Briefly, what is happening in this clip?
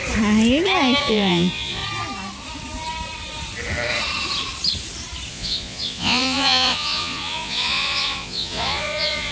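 A flock of sheep and young lambs bleating over and over, with many short, wavering calls overlapping one another.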